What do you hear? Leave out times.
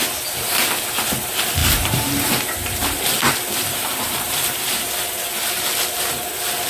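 Bubble wrap and plastic packaging rustling and crinkling as it is handled and pulled off a box, with many irregular sharp crackles.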